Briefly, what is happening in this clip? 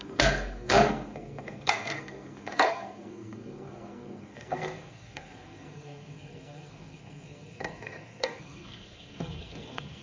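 Plastic parts of a Jacob Delafon toilet cistern's flush valve being handled and fitted together with their rubber seal: irregular light clicks and knocks.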